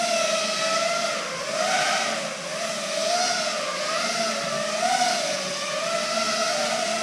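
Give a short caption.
FPV racing quadcopter with T-Motor F60 Pro II 2500kv brushless motors whining as it flies around, the pitch rising and falling continually with the throttle.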